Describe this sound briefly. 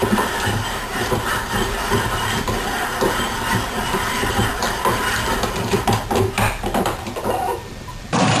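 Wooden gears turning in mesh: a steady mechanical whirr with rapid clicking of the teeth.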